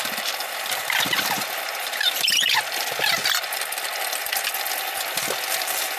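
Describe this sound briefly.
Metal spoon stirring, clinking and scraping in a stainless steel saucepan in bursts, over a steady hiss of pots boiling on an electric stovetop.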